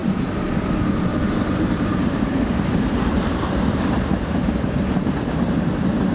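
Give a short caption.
Freight train of tank wagons passing close by, its steel wheels running on the rails in a loud, steady noise.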